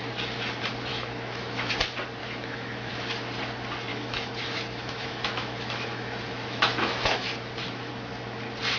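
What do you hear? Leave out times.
White cockatoo pecking and scrabbling on a wooden tabletop.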